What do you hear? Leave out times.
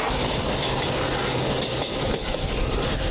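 Passenger train running, heard from an open coach door: a steady rumble of wheels on the rails with clickety-clack.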